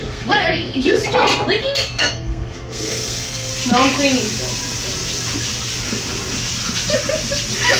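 Dishes and cutlery clattering at a kitchen sink, a quick run of knocks and clinks. Then a tap runs steadily for about five seconds and cuts off suddenly.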